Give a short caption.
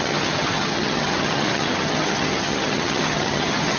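River rapids below a low dam spillway in heavy flow: whitewater rushing over rock ledges, a loud, steady rush of water.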